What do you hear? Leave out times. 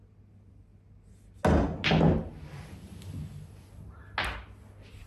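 Sharp knocks of pool balls and cue on a small pool table.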